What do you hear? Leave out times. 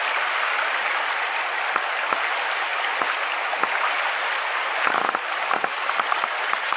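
Shallow river rapids rushing steadily over stones.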